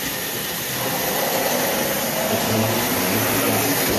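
Model train running along the track toward the microphone: a steady mechanical hum from its motor and wheels, growing louder as it nears.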